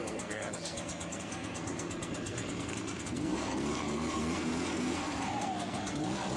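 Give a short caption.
Echo PB-580T backpack leaf blower's 58.2 cc two-stroke engine warming up just after a cold start: idling.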